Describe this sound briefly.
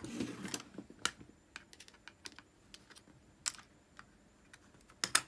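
Irregular clicks and clinks of small metal reel parts and tools being handled, as an Ambassadeur 2500C baitcasting reel is worked on by hand. The clicks come in a few louder clusters.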